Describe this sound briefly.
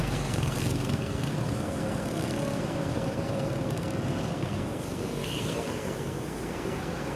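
Steady low rumble of city traffic.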